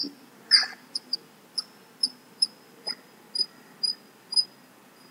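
A faint series of about a dozen short high chirps from a small animal, about two a second, growing fainter toward the end.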